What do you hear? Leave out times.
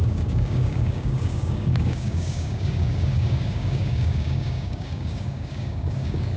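Steady low rumble of a Dacia Duster driving on a wet road, heard from inside the cabin: engine and tyre noise.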